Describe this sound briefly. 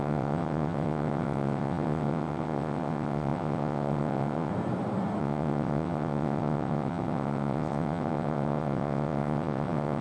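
Steady rumbling background noise of a large indoor hall.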